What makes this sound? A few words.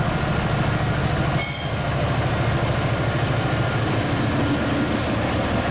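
freight train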